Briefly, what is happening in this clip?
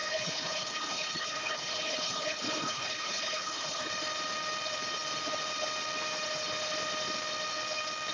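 RTF 2206 2150KV brushless motor driven by a LittleBee 20A ESC, spinning an HQ 6x4.5 two-blade propeller on a thrust stand at high throttle, about 21,600 rpm: a steady whine with a stack of overtones.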